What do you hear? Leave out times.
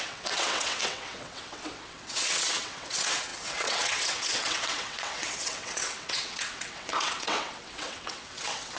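Foam packing peanuts and plastic wrap rustling and crunching as flat wooden kit parts are dug out of a packed box, in irregular bursts with a few sharper clacks.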